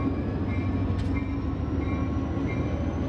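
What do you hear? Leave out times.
Diesel locomotive moving slowly past with a string of covered hoppers, its engine rumbling steadily and its bell ringing throughout.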